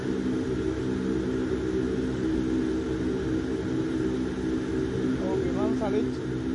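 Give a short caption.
Aircraft cabin noise while the plane rolls along the runway: a loud, steady low rumble of engines and wheels heard from inside.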